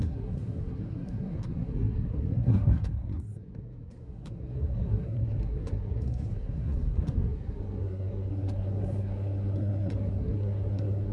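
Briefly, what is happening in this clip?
Car engine and tyre rumble heard from inside the cabin of a moving car.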